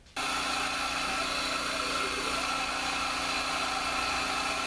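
Air compressor switching on suddenly about half a second in, then running at a steady level with a hum and a hiss, supplying the vacuum for a lathe vacuum chuck.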